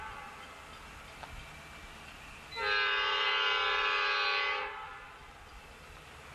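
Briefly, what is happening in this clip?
EMD GP38 diesel locomotive sounding its multi-chime air horn in the grade-crossing pattern.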